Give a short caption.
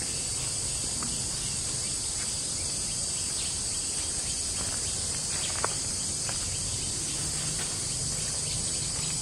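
Steady, high-pitched chorus of forest insects droning without a break.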